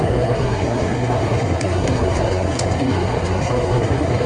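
Volvo semi truck's diesel engine idling steadily at low idle, about 600 rpm, heard from inside the cab. A few light clicks about two seconds in, from dashboard menu buttons being pressed.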